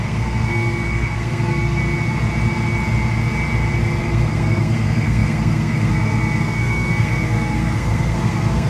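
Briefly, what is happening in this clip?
Gas leaf blowers, among them a red walk-behind wheeled blower, running steadily: a constant engine drone with a steady high whine over it.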